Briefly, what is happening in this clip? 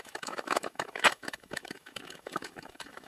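Irregular light metallic clicks and rattles of a Brooks B66 saddle's steel under-frame and coil springs being shifted by hand.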